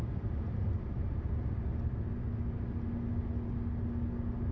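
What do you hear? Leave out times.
Road and tyre noise inside a Hyundai Elantra's cabin cruising at highway speed: a steady low rumble.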